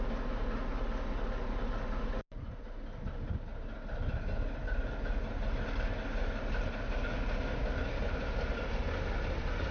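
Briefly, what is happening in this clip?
ČD class 749 'Bardotka' diesel locomotive, the silenced version, running with a steady engine hum while it stands.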